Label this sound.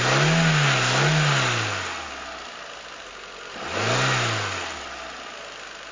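car engine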